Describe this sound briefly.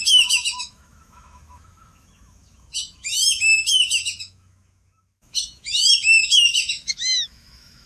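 Lesser whistling ducks calling.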